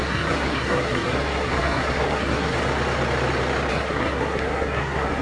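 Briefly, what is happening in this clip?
Truck-mounted crane's engine running steadily while the boom hoists a cut section of eucalyptus tree.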